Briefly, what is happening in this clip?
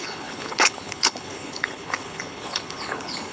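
Close-miked wet mouth smacks and chewing of soft durian flesh.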